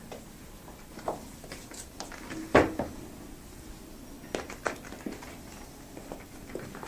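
Kittens playing with a small toy ball on the floor: scattered light knocks, taps and scuffs of paws and toy, with one louder thump about two and a half seconds in.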